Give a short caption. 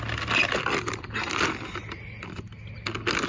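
Plastic bag of potting soil crinkling and tearing in irregular bursts as it is wrestled open.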